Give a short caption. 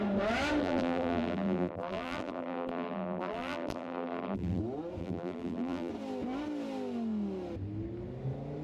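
BMW M6's V10 engine through an Eisenmann race exhaust and straight pipes, very loud.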